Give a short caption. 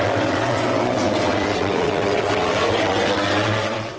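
Aprilia RS-GP MotoGP bike's big-bang V4 engine running hard past the track edge, loud, its revs rising and falling through gear changes.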